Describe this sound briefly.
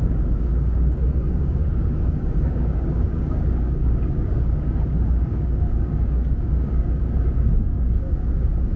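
Daegu Monorail Line 3 train running: a loud, steady, deep rumble.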